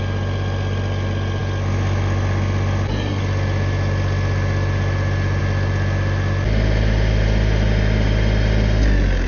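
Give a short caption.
Tractor-backhoe diesel engine running steadily under load, pulling a stuck tractor out of mud on a strap.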